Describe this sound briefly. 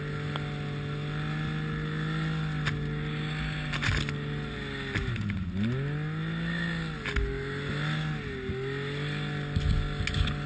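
Snowmobile engine running at a steady pitch while travelling through deep powder snow.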